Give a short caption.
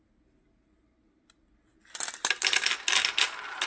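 Glass marbles rolling and clattering through a plastic marble run: a steady rolling whirr as they circle the funnel bowls, with many quick clicks and clacks as they drop through the tubes.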